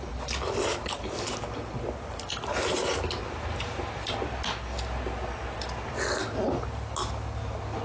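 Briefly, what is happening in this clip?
Close-up mukbang eating sounds: a person chewing and biting food, with irregular short wet clicks and smacks.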